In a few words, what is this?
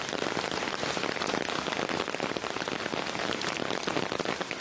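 rain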